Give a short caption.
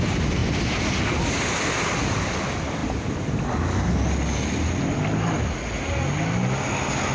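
Sea surf breaking with wind buffeting the microphone.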